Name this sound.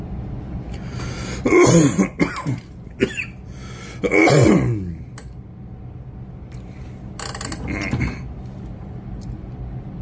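throat clearing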